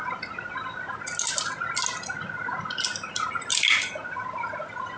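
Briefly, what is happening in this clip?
Hand peeler scraping the skin off a raw potato in short, irregular strokes, quiet.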